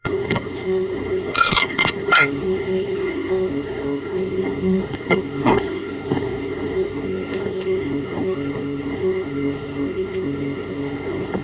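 Steady electrical hum with a few scattered sharp clicks of a computer mouse as text is selected and pasted, and a brief higher-pitched chirp about one and a half seconds in.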